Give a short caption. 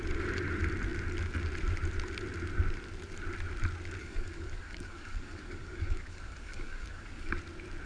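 Skis sliding and scraping over snow on a downhill run.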